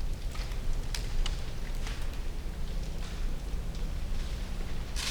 dale, Piramida, Slovenia - falling forest